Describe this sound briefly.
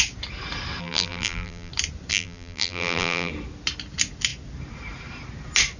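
Sharp metal-on-metal clicks and ticks of locking pliers gripping and turning the pocket-clip hardware on a folding knife.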